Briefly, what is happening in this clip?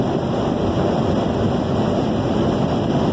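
Steady road and wind noise of a vehicle cruising at highway speed, heard from inside the cab: an even hiss with no clear engine note.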